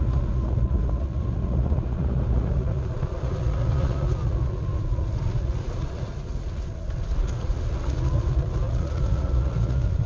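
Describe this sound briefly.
Onewheel's hub motor whining, its pitch rising and falling slowly as the board speeds up and slows down. Underneath is a heavy low rumble from wind buffeting the board-mounted microphone and the tire rolling over grass.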